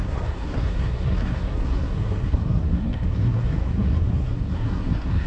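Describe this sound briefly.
Wind buffeting the microphone of a skier moving downhill: a steady low rumble with a rushing hiss over it.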